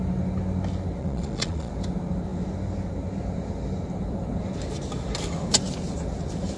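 Steady low hum with a few faint clicks and light rustling from small plastic camera accessories and packaging being handled.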